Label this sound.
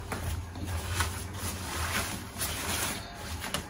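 laundry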